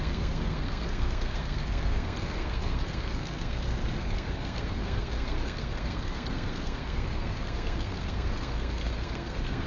Wolong St., Da'an Dist. - Heavy rain
Heavy rain
Binaural recordings
Sony PCM D100+ Soundman OKM II